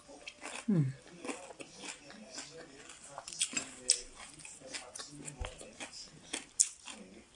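Close-up chewing and biting of crunchy batter-fried fish, with small crunches and mouth clicks throughout. A short falling "mmm" from the eater comes about half a second in.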